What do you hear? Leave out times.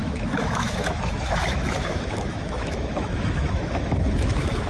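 Wind buffeting the microphone with water splashing and lapping around a kayak on choppy sea.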